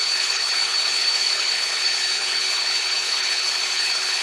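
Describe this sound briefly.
Table saw motor spinning up.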